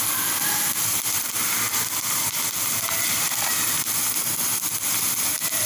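Onion, garlic, dried red chillies and freshly added curry leaves frying in hot oil in a small steel saucepan: a steady sizzle with a few faint pops.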